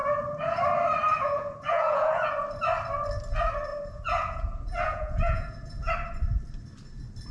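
Rabbit hounds baying on the rabbit's scent trail, a string of separate pitched calls about one or two a second that die away about six and a half seconds in: the dogs have picked up the scent and are running it.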